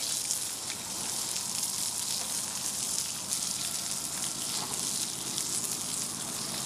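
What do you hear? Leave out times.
Food frying in a pan over a wood campfire, sizzling steadily, with small crackles from the burning wood.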